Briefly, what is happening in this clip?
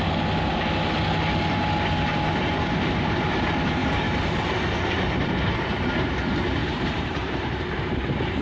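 Diesel locomotive hauling a passenger train, running loudly as it approaches, passes close by, and moves away. A thin whine rises slowly in pitch as it comes on, and the engine note shifts lower in the mix as it goes by.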